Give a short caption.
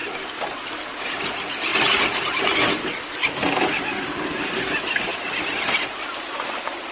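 Radio-controlled scale crawler truck driving through a shallow rocky creek: a thin, high electric-drive whine over running and splashing water.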